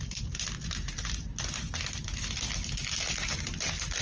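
Soft, irregular crinkling and small clicks of a thin plastic packaging bag being handled.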